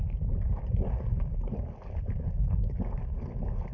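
Wind buffeting the microphone with a steady low rumble, over the irregular bubbling and splashing of a small geyser vent spouting hot water.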